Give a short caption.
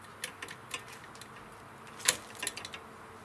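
Pliers and a small steel E-ring clicking against the pin and bracket of a push reel mower as the ring is pressed on to hold the handle. There are a few scattered metal clicks.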